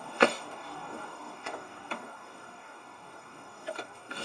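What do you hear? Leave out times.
Metal knocks and clanks of a wood lathe's tool rest and banjo being moved along the bed and clamped in place: about a dozen sharp knocks.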